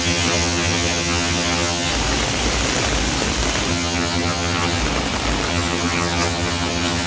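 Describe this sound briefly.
Steady rush of floodwater running over and pouring down through a street storm-drain grate. The grate is taking in only a small part of the water running across the road.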